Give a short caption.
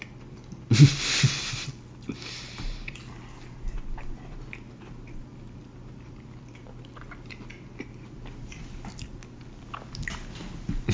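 Two people chewing dry Popeye's biscuits with no water, slow, effortful mouth sounds and small wet clicks.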